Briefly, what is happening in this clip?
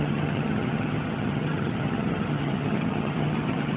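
Truck driving slowly through about a foot of floodwater, heard from inside the cab: a steady drone of engine and road noise.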